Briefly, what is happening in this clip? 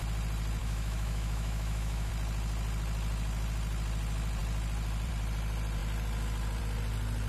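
Fawde diesel engine of a 20 kVA generator set running steadily at constant speed, a deep, even hum.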